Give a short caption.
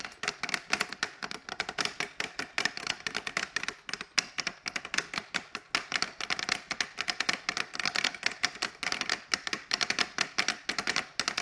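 Several kitchen knives and cleavers chopping rapidly on wooden boards as a percussion routine, a dense clatter of strokes.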